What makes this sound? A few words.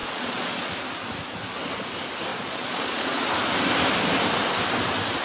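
ocean waves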